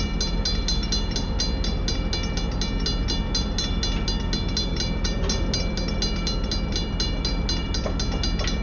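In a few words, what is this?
crossing bell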